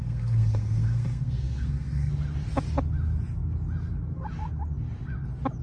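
Domestic chickens clucking: short calls come in small clusters, a pair about two and a half seconds in and a quick run of several near the end, over a steady low hum.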